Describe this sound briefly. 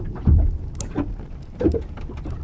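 Sci-fi spaceship ambience.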